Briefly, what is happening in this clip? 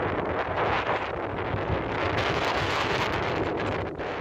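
Wind buffeting a phone's microphone outdoors: a loud, steady rushing noise that swells and eases in gusts.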